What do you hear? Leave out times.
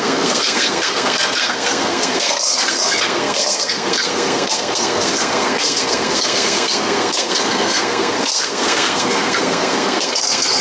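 Lava rocks clattering and clinking against a broiler's metal grates and into a steel bowl as they are scooped out by hand for cleaning. This makes a continuous run of small knocks and scrapes.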